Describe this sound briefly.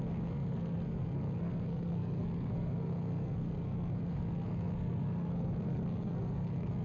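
Cockpit sound of an AT-6 Texan in flight: its Pratt & Whitney R-1340 nine-cylinder radial engine and propeller making a loud, steady drone with a strong low hum, under rushing air.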